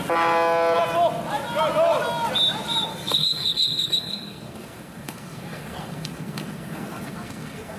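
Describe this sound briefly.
Scattered shouts from spectators and players over the splashing of a water polo game.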